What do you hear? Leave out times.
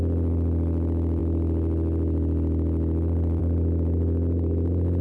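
Exhaust of a 2010 Ford Taurus SHO's twin-turbo 3.5-litre EcoBoost V6 through a custom cat-back.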